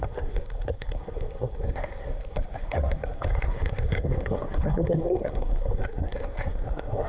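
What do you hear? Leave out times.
Water sloshing and gurgling close to the microphone, unsteady throughout, with a few louder splashes standing out.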